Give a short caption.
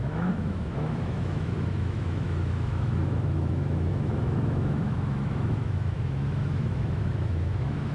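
Jet ski engine running under way, its pitch rising and falling with the throttle, over the rush of water and spray off the hull.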